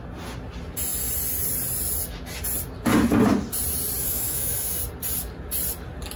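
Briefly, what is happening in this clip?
Aerosol spray paint can hissing in long, steady bursts as black paint is sprayed over a canvas, with a few short pauses.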